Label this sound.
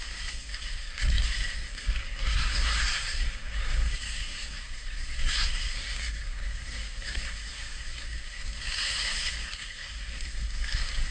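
skis on snow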